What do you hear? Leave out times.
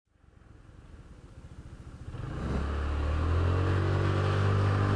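Motor scooter engine running while riding, with wind and road noise.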